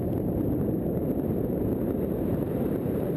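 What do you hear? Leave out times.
Loud, steady rush of wind buffeting the camera's microphone as a tandem paraglider glides through the air.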